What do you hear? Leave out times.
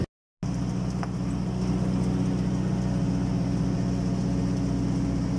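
An engine running steadily at a constant speed, an even low drone.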